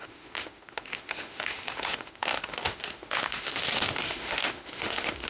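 Thin plastic parts bag crinkling and crackling in irregular bursts as it is handled and cut open at the side, busier in the second half.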